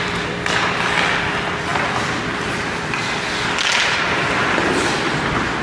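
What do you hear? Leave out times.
Ice hockey game in an arena: skates scraping the ice and sticks and puck knocking.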